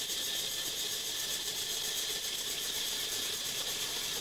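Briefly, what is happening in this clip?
Steady, high-pitched chorus of insects trilling, with a fainter low steady hum underneath.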